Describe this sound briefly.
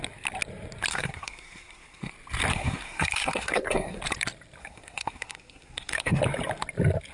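Water sloshing and gurgling around a camera held underwater, broken by irregular sharp knocks and splashes.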